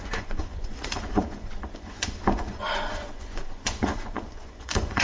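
Phillips-head hand screwdriver driving a screw into an under-sink cabinet wall: scattered clicks and creaks as the screw is turned, a short rasp about three seconds in, and a sharper knock or two a little after five seconds.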